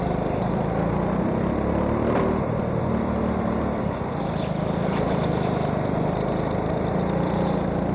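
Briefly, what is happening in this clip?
Indoor go-kart's small engine running under racing load, its note rising and falling as the kart accelerates and slows through the corners, with other karts' engines close by.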